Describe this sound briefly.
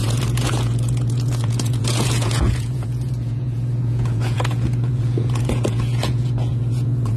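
Plastic shrink wrap on a sealed baseball card hobby box crinkling and tearing as it is stripped off and the box is opened.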